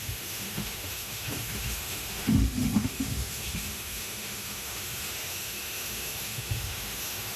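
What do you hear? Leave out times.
Kitchen tap running steadily into a colander of cut pumpkin in a stainless steel sink.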